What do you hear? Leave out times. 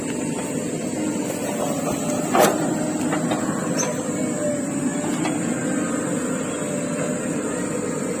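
Diesel engines of a JCB 3DX backhoe loader and a Mahindra 585 DI tractor running steadily during loading.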